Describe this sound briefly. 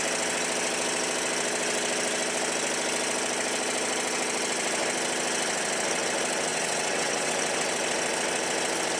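Stuart triple expansion model steam engine running, a steady dense mechanical noise from its many moving parts, made louder by the workbench it stands on, which acts as a soundboard.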